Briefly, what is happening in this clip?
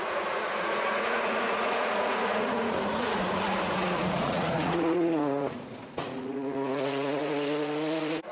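Rally cars at full throttle passing one after another on a forest stage, engine pitch stepping with each gear change and dropping sharply as each car brakes and passes.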